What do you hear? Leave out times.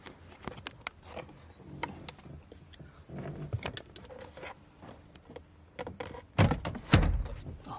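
Clicks, taps and rattles of hand tools working on a car's plastic steering column cover: a screwdriver undoing its screws and a plastic pry tool levering the trim apart.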